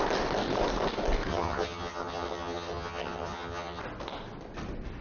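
A group of people applauding, a crowd's hand-clapping that thins out and fades away toward the end.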